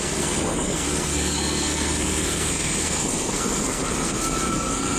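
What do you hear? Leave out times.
Motorcycle riding along a road: the engine runs steadily under a heavy low rumble of wind buffeting the microphone.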